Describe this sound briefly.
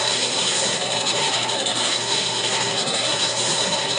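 Metal lathe running steadily with a large steel disc spinning in its chuck: an even mechanical noise with several steady whining tones over it.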